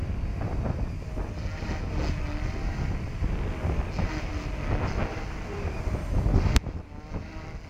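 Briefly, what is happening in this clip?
Gusty wind buffeting the microphone, with the whine of a flybarless Align T-Rex 250 electric RC helicopter wavering up and down in pitch as it flies.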